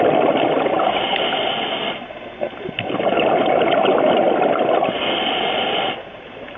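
Scuba diver's regulator exhaling bubbles, heard underwater: two long bubbling rushes of about three seconds each, with a short quieter lull between them.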